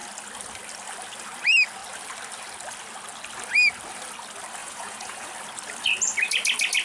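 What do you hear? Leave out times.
Eurasian oystercatcher calling: a quick run of short piping notes.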